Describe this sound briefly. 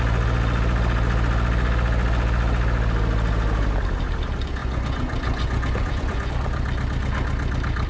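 Allis-Chalmers 5020 compact tractor's engine running steadily while it carries a round bale on the front-loader bale spear.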